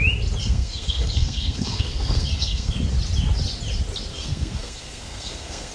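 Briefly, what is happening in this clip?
Wild birds singing.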